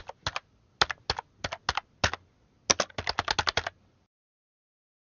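Keyboard keys typed in quick, uneven bursts, about two dozen sharp clicks. The typing stops a little before the end.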